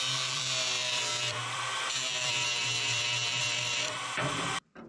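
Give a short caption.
Angle grinder working a rusty steel axle, cleaning the rust off.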